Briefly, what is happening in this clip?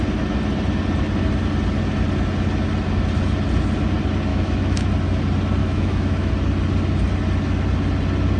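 Scania OmniCity single-deck bus heard from inside the passenger saloon on the move: a steady diesel engine drone and road rumble, the engine note drifting gently up and down with speed.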